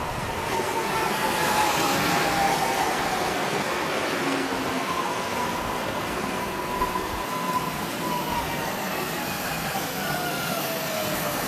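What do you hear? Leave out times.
ED78 (Newag Impuls) electric multiple unit running past along the platform, its traction motor whine falling in pitch as it goes by over the noise of the running train.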